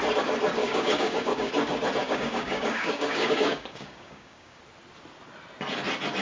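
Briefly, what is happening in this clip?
Blue felt-tip marker scribbling in rapid back-and-forth strokes on a paper chart.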